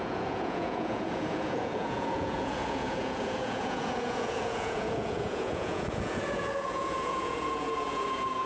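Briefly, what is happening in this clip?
BART train coming into the station and braking to a stop.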